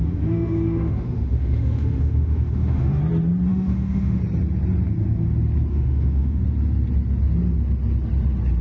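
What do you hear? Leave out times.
Ferrari V8 engines running at low speed as the sports cars roll by one after another, revved up and down repeatedly.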